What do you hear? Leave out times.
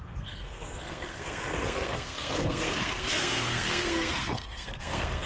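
Arrma Kraton 8S RC monster truck driven hard on dirt: its brushless motor (Hobbywing 5687, 1100 kV, on 8S) whines up and down in pitch with the throttle, over the rush of tyres and flung dirt. Several sharp knocks come from hard landings off jumps.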